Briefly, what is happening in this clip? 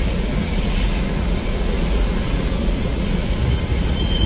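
Steady low rumble of airport ramp noise from aircraft and ground-vehicle engines, heard through a vehicle's windshield.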